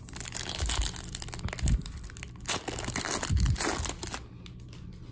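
Foil wrapper of a hockey card pack being torn open and crinkled by hand, a dense crackling that stops about four seconds in.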